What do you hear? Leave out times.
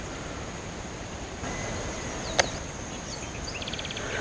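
Outdoor ambience: a steady high-pitched insect drone, a few faint bird chirps, and several sharp clicks.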